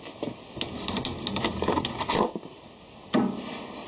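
Light, irregular clicks and taps from hands handling the parts of a small metal lathe: a quick run of them about a second to two and a half seconds in, then one sharper knock near the end.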